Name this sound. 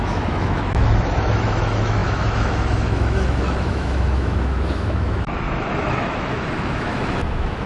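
ambient noise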